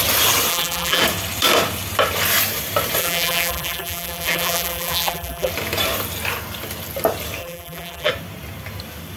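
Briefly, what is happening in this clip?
Wooden spatula stirring and scraping a thick, creamy chicken curry in a metal pot, with small knocks against the pot, while the gravy sizzles over the flame.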